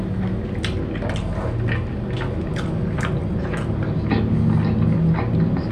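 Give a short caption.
A person chewing a mouthful of shawarma.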